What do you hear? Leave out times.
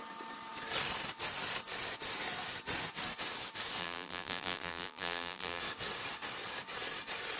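Turning tool scraping and cutting wood as it spins on a wood lathe.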